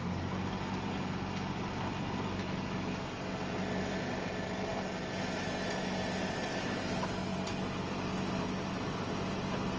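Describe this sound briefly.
John Deere tractor's diesel engine running steadily, heard from inside the cab as a constant low drone.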